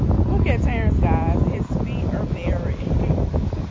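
Wind buffeting the microphone as a loud, steady low rumble, with children's high-pitched voices calling out about a second in and again around the middle.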